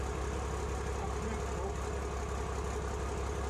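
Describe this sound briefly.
Six-cylinder IVECO turbo diesel idling steadily and loudly just after its first start, with no exhaust system fitted, heard inside the enclosed steel hull of the tank.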